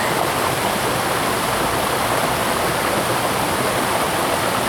Maopukeng River, 埔里鎮桃米里 - Stream and Birds
Stream and Birds
Zoom H2n MS+XY
Puli Township, 桃米巷11-3號, 7 October 2015, ~06:00